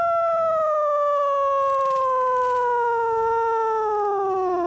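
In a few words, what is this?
sad trombone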